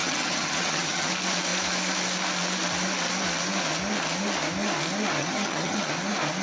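Countertop blender running, grinding toasted groundnuts and uziza seeds with water into a paste. The motor hum holds steady, then from about halfway starts to waver up and down in pitch two or three times a second.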